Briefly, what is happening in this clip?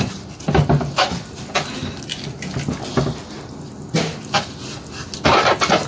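Long knife cutting through a golden trevally's flesh along the backbone and over the rib bones: irregular scraping and crunching clicks, with now and then a sharp knock of the blade on the cutting board.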